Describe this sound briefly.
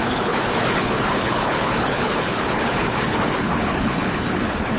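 Steam-hauled heritage passenger train headed by locomotive 3265, a NSW 32 class 4-6-0, going by with its wheels clattering over the rails.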